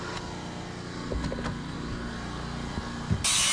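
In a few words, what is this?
power saw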